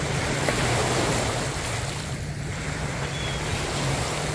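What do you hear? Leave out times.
Waves washing onto a sandy beach, with wind gusting on the microphone.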